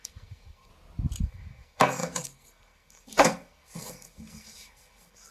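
The glue joint of a two-piece carved wooden lure blank being pried open: some low knocks as it is worked, then two sharp cracks about a second and a half apart as the glued halves split.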